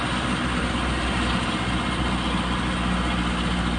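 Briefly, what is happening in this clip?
Engine and tyre noise heard from inside the cabin of a moving vehicle.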